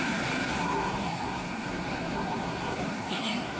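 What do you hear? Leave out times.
Bus engine running under load and fading as the bus drives away, its engine set up in a racing tune.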